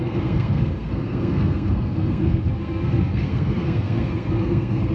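Car driving through a road tunnel, heard from inside the cabin: steady road and engine noise with a low hum, made louder by the tunnel walls.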